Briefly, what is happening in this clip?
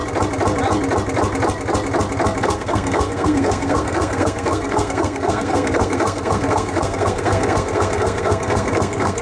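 Lanz Bulldog 35 PK's single-cylinder two-stroke hot-bulb engine idling with an even, rapid beat. It has just been restarted after standing unused for many years.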